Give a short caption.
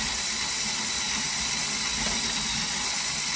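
LEGO Technic kinetic mechanism's motor and plastic gear train running with a steady whir and a light ratcheting rattle of the gears.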